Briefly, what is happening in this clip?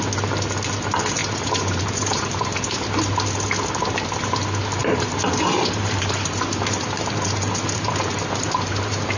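A wooden spoon ladles thick stew from a metal pot into a bowl: faint wet drips and scrapes.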